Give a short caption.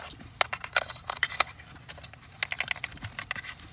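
Plastic wiring-harness connectors being handled and plugged together at the accelerator pedal, with irregular clicks and rattles that come in clusters.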